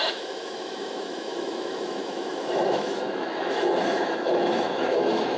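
LGB garden-scale model train running on the layout, a steady rolling noise that turns into an uneven series of louder rumbling pulses from about three seconds in. A whistle or horn tone from the locomotive cuts off just at the start.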